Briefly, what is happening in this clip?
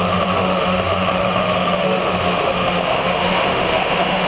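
Electric motors and propellers of a multirotor tricopter whining steadily in flight, heard from its onboard camera.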